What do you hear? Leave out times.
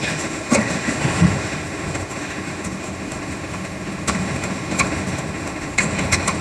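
Tractor engine running faintly, with scattered light clicks and knocks of metal.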